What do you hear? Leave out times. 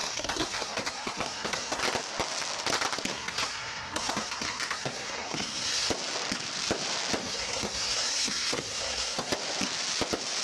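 Fireworks firing in a continuous barrage: rapid crackling and popping of small bursts over a steady hiss as shells launch and burst overhead.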